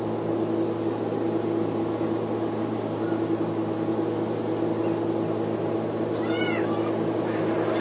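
Steady low mechanical hum throughout, with a quick run of short, high, squeaky pitched calls about six and a half seconds in.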